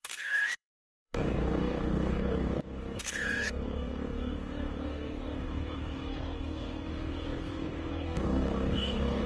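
A vehicle engine running steadily on the road, heard from on board. The sound cuts out briefly just after the start, and two short sweeping whooshes come about half a second and about three seconds in.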